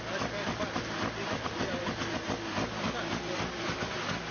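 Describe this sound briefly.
Mitsubishi Lancer Evolution rally car's engine running, heard from inside the cabin, with a steady rapid crackle of pops.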